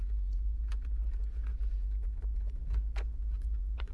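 A steady low electrical hum, with a few faint clicks and taps from hands handling the opened cassette player's circuit boards and tape-deck mechanism.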